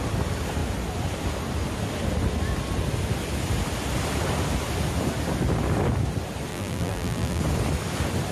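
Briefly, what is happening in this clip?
Sea surf.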